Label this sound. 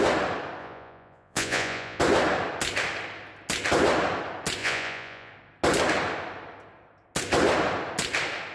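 rifle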